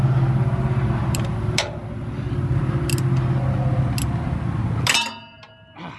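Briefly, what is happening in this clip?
Scattered metal clinks of a ratchet wrench on a bolt at the front of a Cummins diesel engine, over a steady low hum.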